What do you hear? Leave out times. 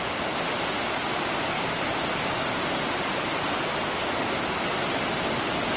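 Steady rush of water from a waterfall running under its ice, an even unbroken noise.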